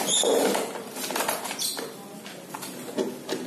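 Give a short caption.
A taped cardboard shipping box being opened and handled by hand.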